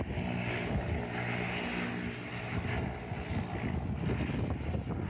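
Single-engine floatplane's engine and propeller running steadily as it sets off across the water on its takeoff run.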